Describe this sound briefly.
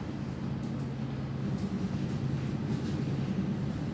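Inside a moving NS VIRMm double-deck electric train.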